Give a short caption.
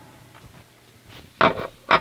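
Handling noise: soft rustles and light clicks as a small brushless motor is turned over in the hand.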